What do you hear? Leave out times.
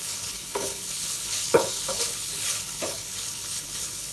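Wooden spatula stirring and scraping an eggplant and dried-anchovy fry in a nonstick pan, the oil still sizzling steadily underneath, with a few sharper scrapes.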